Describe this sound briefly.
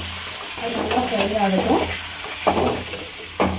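Curry leaves, mustard seeds and urad dal sizzling in hot sesame oil in a kadai: a steady, high frying hiss as the tempering cooks, stirred now and then.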